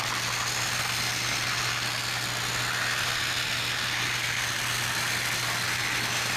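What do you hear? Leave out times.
Several battery-operated TrackMaster toy trains running on plastic track: a steady whirring and rattling of their small electric motors and wheels, with a low steady hum underneath.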